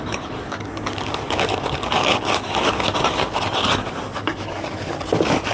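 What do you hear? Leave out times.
Paper coffee filter rustling and crinkling as it is handled and opened out by hand, with a few small irregular ticks.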